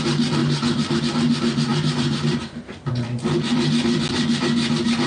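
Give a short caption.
Abrasive sanding pad rubbed by hand over carved, fluted wood.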